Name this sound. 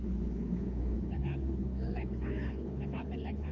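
vehicle engine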